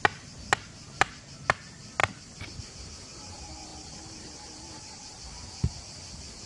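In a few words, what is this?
striking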